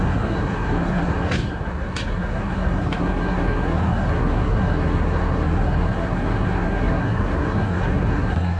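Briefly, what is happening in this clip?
Large farm tractor's diesel engine running steadily while its three-point hitch is brought onto a concrete hitch weight.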